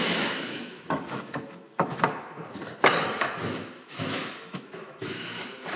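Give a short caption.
A hand tool scraping and knocking against old oak floorboards, working at the dirt packed in the gaps between them.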